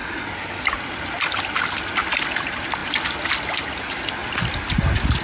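Water trickling and dripping from a shrimp-pond feed tray as it is lifted out of the water, with many small scattered drips and splashes, and a brief low rumble about four and a half seconds in.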